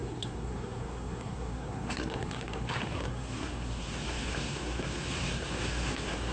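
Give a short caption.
A bag of sugar crinkling as it is torn open.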